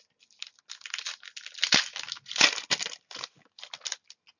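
A stack of football trading cards being flipped and shuffled in the hands: a fast run of papery clicks and sliding scrapes, loudest about two seconds in and again around two and a half seconds.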